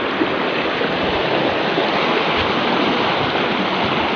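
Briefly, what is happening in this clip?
Shallow, muddy stream water rushing steadily over a low line of rocks.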